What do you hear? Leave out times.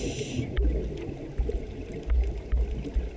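Scuba diver breathing through a regulator underwater.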